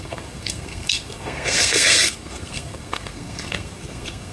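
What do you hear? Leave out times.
Close-miked chewing and biting of a person eating rice and fermented soybean stew, with many short wet clicks and smacks of the mouth.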